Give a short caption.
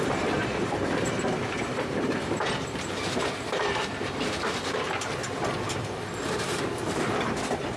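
Freight cars rolling past close by, their wheels clicking irregularly over the rail joints.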